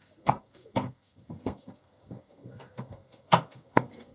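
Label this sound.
knife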